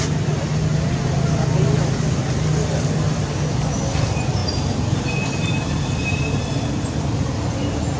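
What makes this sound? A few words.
traffic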